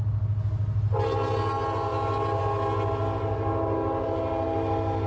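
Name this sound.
train horn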